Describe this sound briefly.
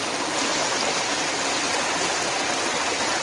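Small, shallow creek running steadily over a rocky bed, an even rushing of water.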